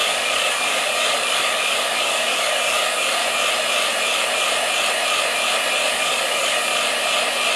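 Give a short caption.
iTeraCare handheld terahertz wand's built-in fan blowing steadily on its lowest speed setting. It makes an even, hair-dryer-like airy sound with a few faint steady tones.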